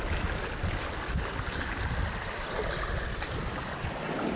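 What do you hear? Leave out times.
Shallow seawater rushing and lapping among rocks, with wind rumbling on the microphone.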